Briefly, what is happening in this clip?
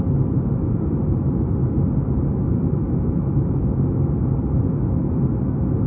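Steady cabin drone of a Boeing 737-9 MAX climbing after takeoff, its CFM LEAP-1B engines and airflow heard inside the main cabin.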